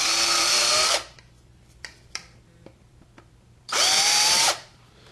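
Handheld power drill enlarging holes in a 3-inch PVC pipe, run twice for about a second each, the motor whine rising as it spins up. A few small clicks come between the two runs.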